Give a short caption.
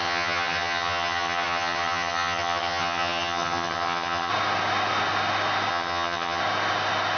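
Homemade jet engine built from a car turbocharger, running with a loud, steady roar and hiss at low power.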